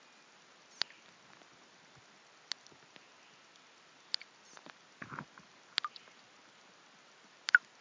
112台灣台北市北投區學園路1號國立臺北藝術大學圖書館 - the sound around the pond
under the water (the water drops falling down into the pond)
Taipei City, Taiwan